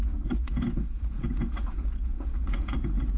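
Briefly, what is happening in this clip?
Toyota FJ Cruiser's 4.0-litre V6 pulling the truck slowly over a rocky dirt trail, heard from a hood-mounted camera: a steady low rumble with frequent short knocks and rattles as the truck jolts over rocks.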